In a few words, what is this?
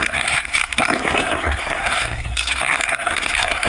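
water splashing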